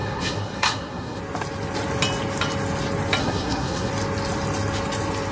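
Wooden chopsticks stirring sambal in a stainless steel saucepan: small clicks and scrapes against the pan, with one sharp tap about half a second in, over a faint sizzle of the sambal cooking in oil and a steady faint hum.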